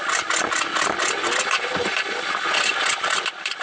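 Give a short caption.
Kitchen knife slicing raw pork belly on a cutting board.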